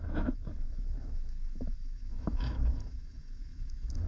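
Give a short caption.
Wind rumbling on the camera's microphone.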